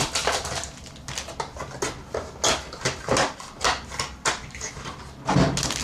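Crinkling and rustling of foil hockey card packs and cards being handled, in a string of short crackly clicks. A single heavier thump comes about five and a half seconds in.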